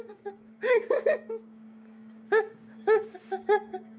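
A woman laughing and giggling in several short bursts, over a steady low hum.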